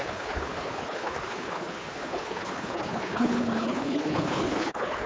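Small sea waves washing and splashing against the rocks of a breakwater, a steady rushing wash.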